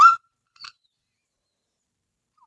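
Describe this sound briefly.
A toddler's wordless vocalizations.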